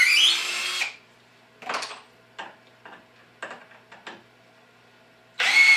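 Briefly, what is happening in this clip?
BLACK+DECKER 20V MAX cordless drill/driver (LDX120C) turning a long drywall screw in a wooden block on its drill setting.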